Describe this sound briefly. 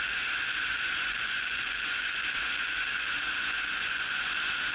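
Motorcycle cruising at a constant speed: a loud, unbroken rush of wind on the microphone over engine and road noise, with no changes in revs.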